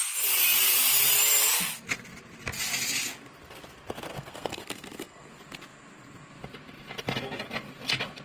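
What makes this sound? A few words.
angle grinder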